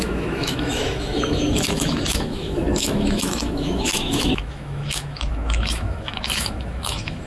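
Gloved hands kneading and squeezing two lumps of putty together: sticky squishing with scattered short clicks and crinkles from the rubber gloves.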